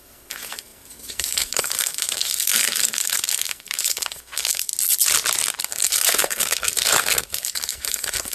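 Foil wrapper of a Topps Chrome trading card pack being torn open and crinkled by hand: a dense run of crinkling and tearing that starts about a second in and stops just before the end.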